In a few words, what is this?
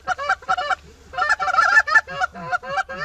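goose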